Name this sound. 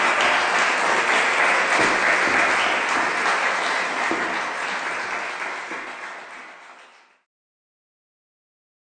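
applause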